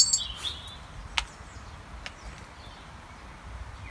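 Outdoor background with a steady low rumble. A brief, high-pitched chirp opens it, the loudest sound here, and a couple of light clicks follow about a second and two seconds in.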